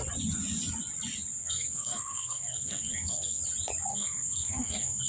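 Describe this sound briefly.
Insects droning with one steady high-pitched whine.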